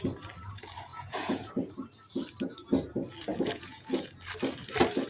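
Clear plastic wrap crinkling and rustling in quick, irregular crackles as a cylinder honing tool wrapped in it is handled and pulled out of its cardboard box.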